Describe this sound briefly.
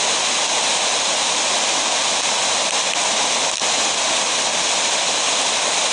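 The Moselle river in heavy flood, its fast water rushing over rapids in a steady, loud roar.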